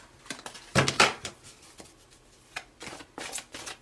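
A deck of oracle cards being shuffled by hand: a string of short, crisp card snaps and rustles, the loudest about a second in and another cluster near the end.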